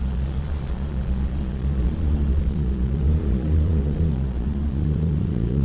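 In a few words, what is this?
engine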